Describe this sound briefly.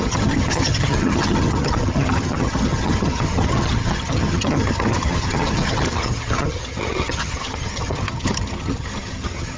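Mountain bike ridden down rocky singletrack: tyres rolling and clattering over rock and roots, and the bike rattling, with a low rumble of wind on the handlebar-mounted microphone.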